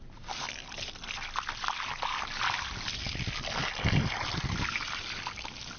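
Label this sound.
pouring water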